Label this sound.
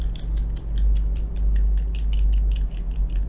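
grooming tool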